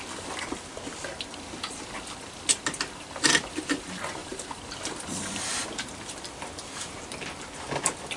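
Raccoons eating dry kibble on a wooden deck: faint, scattered crunching and clicking, with a couple of louder clicks about two and a half and three and a half seconds in.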